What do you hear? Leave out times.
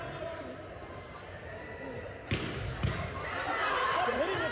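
Indoor volleyball rally sounds in a large echoing hall.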